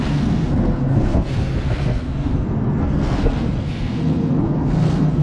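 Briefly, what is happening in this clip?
2018 Nitro Z20 bass boat running through waves: a steady outboard engine drone under heavy wind noise on the microphone, with repeated splashes as the hull slams into the waves and throws spray.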